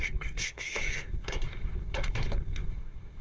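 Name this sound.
computer keyboard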